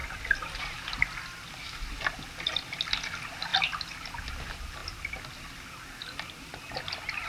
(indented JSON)
{
  "title": "Molėtai, Lithuania, lake Bebrusai, abandoned pontoon",
  "date": "2012-06-30 17:20:00",
  "description": "contact microphone on abandoned metallic pontoon",
  "latitude": "55.20",
  "longitude": "25.47",
  "timezone": "Europe/Vilnius"
}